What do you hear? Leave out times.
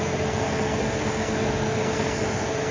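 Cummins NTA-855-G3 turbocharged inline-six diesel engine of a 350 kW standby generator set running at a constant speed: a steady, unchanging drone with a held tone in it.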